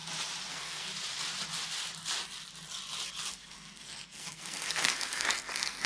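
Crinkly packaging crumpled and rustled by hand in quick, irregular crackles, a little louder about four and a half seconds in.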